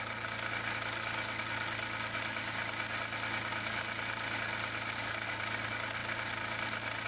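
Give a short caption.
Small brass live-steam toy engine with a horizontal boiler and a single oscillating cylinder running steadily: a constant high hiss of steam with a fast, even mechanical chatter.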